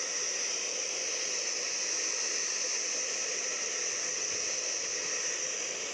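Handheld hair dryer running steadily while blow-drying freshly washed hair: a loud, even rush of air with a high-pitched whine.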